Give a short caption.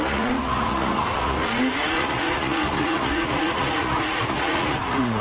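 BMW E36 drift car heard from inside the cabin, its engine revving up and down over and over under a steady hiss of tyre and road noise while it drifts on a wet track.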